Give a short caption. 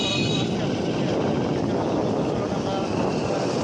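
Steady engine and road noise of a vehicle heard from on board while it is moving, with wind buffeting the microphone.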